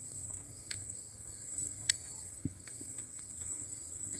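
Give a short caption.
Insects shrilling in a steady high-pitched chorus with a regular pulse, crickets or cicadas.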